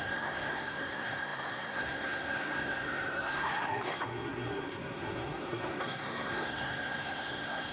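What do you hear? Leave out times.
Pneumatic air drill whining at a steady high pitch in three long runs, drilling through pilot holes in an aluminium wing skin into the wing spar. Each run ends with the pitch sagging briefly before the drill stops.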